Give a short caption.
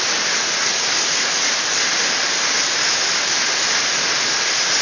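Flow waterjet cutting head running while it engraves a plate, giving a loud, steady, rain-like hiss of high-pressure water and spray.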